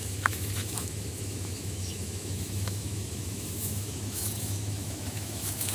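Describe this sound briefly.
Footsteps on a riverbed of gravel and rounded stones under a steady low rumble.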